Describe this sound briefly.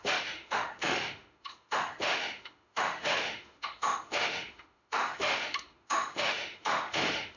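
A hammer striking a steel drift, tapping a lever along the Ferguson TED20's brake cross shaft.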